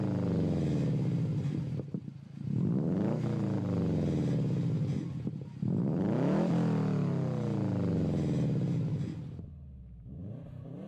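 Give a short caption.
Subaru Impreza WRX turbocharged flat-four engines being revved repeatedly, the exhaust note rising and falling with each blip.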